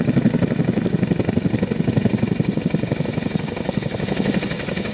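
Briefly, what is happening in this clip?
Boeing CH-47 Chinook tandem-rotor helicopter flying low, its rotor blades beating in a fast, even thudding pulse with the turbine noise beneath.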